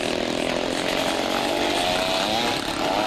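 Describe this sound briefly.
Motorcycles racing on a dirt track, their engines climbing in pitch as they accelerate out of the bend.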